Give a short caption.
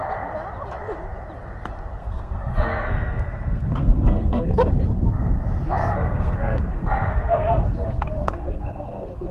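Indistinct voices of players and spectators calling out across a baseball field, with wind rumbling on the microphone for much of the time.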